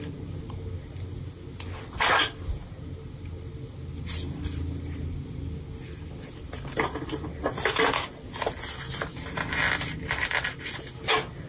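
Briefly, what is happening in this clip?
Paper sticker sheets and planner pages being handled, stickers peeled off and pressed down with metal tweezers: soft rustling and light ticks, with three sharper clicks spread through.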